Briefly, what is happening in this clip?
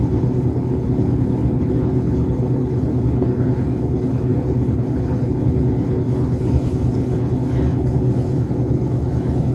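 Steady low machine hum with several fixed tones, a constant background drone, with a few faint small clicks scattered through it.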